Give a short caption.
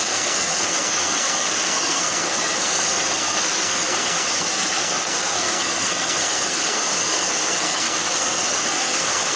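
Small waterfall pouring over rocks into a pool, a steady unbroken rush of falling and splashing water.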